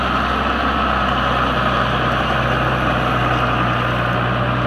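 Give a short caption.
Farm tractor's diesel engine running under heavy load as it drags a cultivator through soft, wet ground.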